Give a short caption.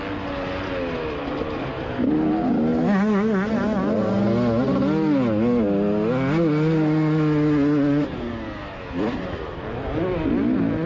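Two-stroke motocross bike engine racing under hard throttle. Its pitch climbs and drops again and again through gear changes and throttle chops.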